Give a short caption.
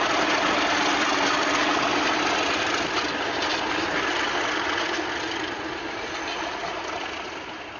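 Yellow test train passing close by at speed: sharp clicks of wheels over rail joints as it comes in, building to a loud steady rush of wheels on rail as the coaches pass.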